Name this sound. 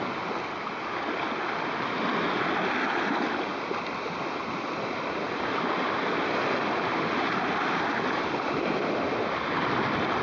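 waves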